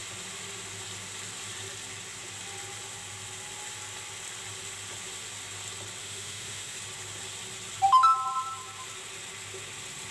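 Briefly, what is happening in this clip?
Chicken pieces frying in oil in a non-stick pan on high flame, a steady sizzle over a low hum.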